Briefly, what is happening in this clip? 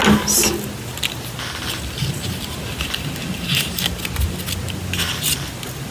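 Painted paper collage pieces being handled and pressed into place: quiet rustling of paper.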